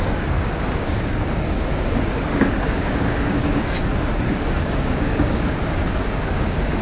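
Steady low rumble of wind on the microphone.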